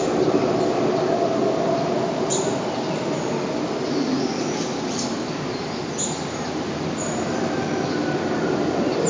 Estrada do Chapadão, Canela - RS, 95680-000, Brasil - Monkeys and birds in the Chapadão, Canela
Recorded on the Chapadão road, rural area of Canela, Rio Grande do Sul, Brazil, with Sony PCM-M10 recorder. The predominant sound is of monkeys known as bugios. Also heard are birds, dogs and chainsaws. #WLD2019
RS, Região Sul, Brasil, 18 July 2019